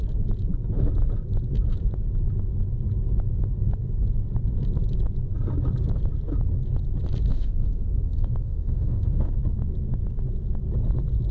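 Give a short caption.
Renault Mégane RS driving on a snow-packed road, heard inside the cabin: a steady low rumble of engine and tyres, with light scattered ticks.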